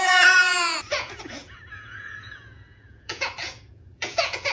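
A baby's loud, drawn-out cry that falls in pitch and breaks off about a second in. After a short lull, a baby giggles in quick short bursts, twice.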